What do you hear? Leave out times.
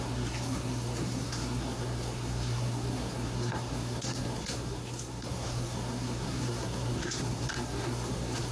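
Sparse small clicks and scrapes of a pointed hand tool poking through tape on a plastic light switch plate, over a steady low hum.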